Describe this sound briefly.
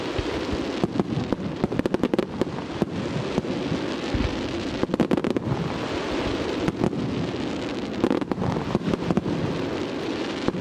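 Fireworks display: aerial shells bursting in a rapid, unbroken run of bangs and crackles.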